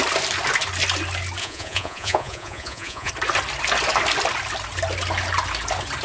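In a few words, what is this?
water splashing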